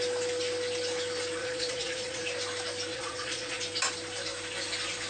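Hermle wall clock's chime rod ringing on in one steady note and slowly dying away, with the clock ticking faintly. A sharp click about four seconds in as the minute hand is pushed round to the next chime point.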